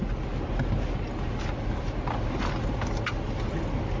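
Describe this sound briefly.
Car idling with a rear door open, outdoor noise coming in along with rustling and small knocks as a child climbs out.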